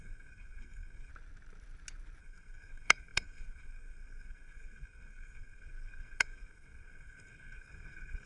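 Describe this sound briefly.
Mountain bike ridden fast down a gravel forest trail.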